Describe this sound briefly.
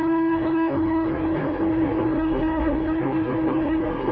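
AR900 FPV flying wing's electric motor and propeller whining steadily at high throttle, heard from the onboard camera, with wind rushing over the microphone.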